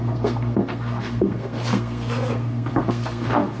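A paper printout being handled, with a string of short rustles and light clicks, over a steady low electrical hum.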